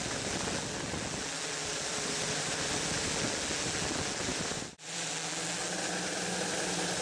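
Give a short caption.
MikroKopter XL octocopter's eight electric motors and propellers buzzing steadily in flight, their whine shifting in pitch now and then over a rushing noise.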